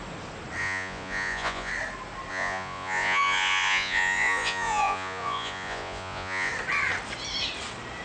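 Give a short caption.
Birds calling.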